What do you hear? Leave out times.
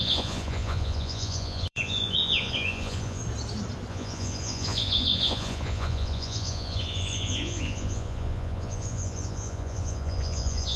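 Birds singing outdoors.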